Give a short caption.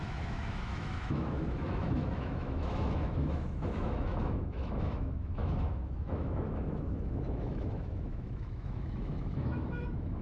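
Heavy diesel lorry and cars driving off a ferry and up the ramp.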